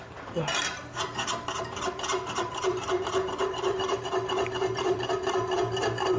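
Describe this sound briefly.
Metal spatula scraping fried rice off the bottom of a giant iron griddle pan in rapid back-and-forth strokes, with a steady metallic ring.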